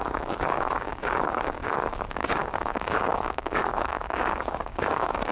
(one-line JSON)
{"title": "Cadzand, Nederlands - Walking on shells", "date": "2019-02-17 09:50:00", "description": "On the large Cadzand beach, walking on the shells during the low tide.", "latitude": "51.39", "longitude": "3.41", "timezone": "GMT+1"}